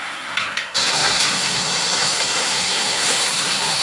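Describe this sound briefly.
Model trains running on the track. First, a model tank locomotive and coaches approach, the running noise growing louder with many sharp clicks from the wheels on the rail.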